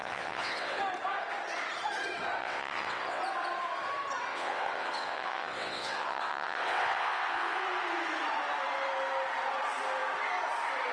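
Live basketball game sound in a gym: a ball dribbled on a hardwood court with short sharp bounces over a chattering crowd. About six and a half seconds in, as a shot goes through the hoop, the crowd noise grows louder and steadier.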